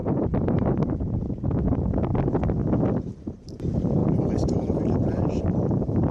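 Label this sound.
wind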